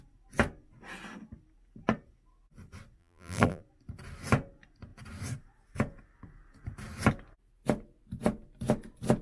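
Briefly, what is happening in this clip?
Kitchen knife slicing a carrot on a cutting board.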